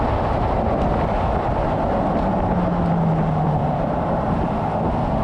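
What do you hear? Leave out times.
Loud, steady wind and road rush from a car lapping a racetrack, with its engine running underneath, as it slows from about 75 to 35 mph for a slow corner.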